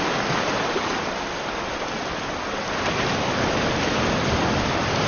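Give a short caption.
Sea water sloshing and lapping at the surface around a swimming snorkeler: a steady rushing wash that swells a little and eases again.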